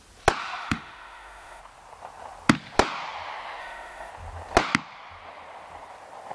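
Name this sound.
firework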